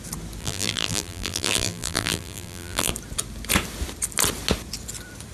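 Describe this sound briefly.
Cubes of slime being pushed out of an ice-cube tray by hand.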